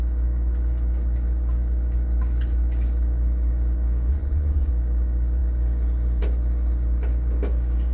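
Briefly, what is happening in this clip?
A steady low hum throughout.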